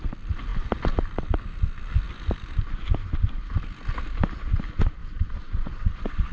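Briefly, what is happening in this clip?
Mountain bike descending rocky singletrack.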